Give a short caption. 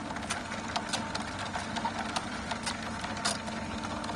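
Dazzini TCI260VH quarry chain saw machine running with its chain cutting down into the stone floor: a steady mechanical hum under a constant scatter of sharp, irregular clicks and ticks.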